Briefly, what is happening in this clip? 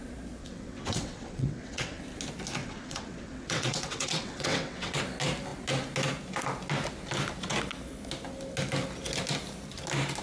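Cats' claws scratching and clicking on a sisal scratching post as two cats play-fight around it. A few scattered sharp scrapes come first.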